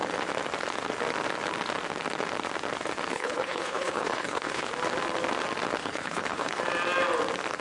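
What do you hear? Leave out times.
Steady heavy rain.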